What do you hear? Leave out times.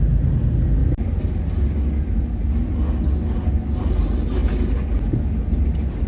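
Mitsubishi L300 FB van driving, its engine and road noise a steady low rumble.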